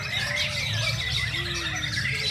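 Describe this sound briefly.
Many caged white-rumped shamas singing at once in a songbird contest: a dense tangle of overlapping whistles, chirps and rapid phrases, over a steady low murmur of background noise.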